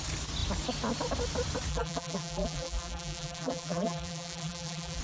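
Chickens clucking softly, a quick run of short low clucks for about three seconds over a faint low rumble.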